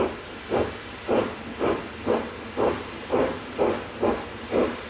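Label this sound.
steam locomotive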